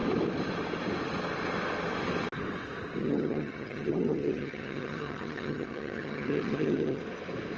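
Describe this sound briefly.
Kubota DC-105X rice combine harvester's diesel engine and threshing machinery running steadily as it works through the field.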